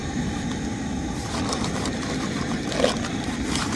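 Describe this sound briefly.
Crinkling, rustling and scraping of something handled close to the microphone, with scattered sharp clicks and crackles over steady low background noise.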